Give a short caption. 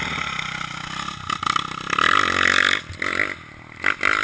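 Single-cylinder four-stroke engine of a Kawasaki KX450F dirt bike, heard from the rider's helmet camera while riding.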